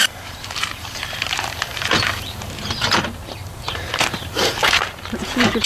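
Cordless drill driving a screw into the bus doorway's metal trim, its motor whine cutting off sharply a moment in; then scattered light clicks and knocks of tool handling.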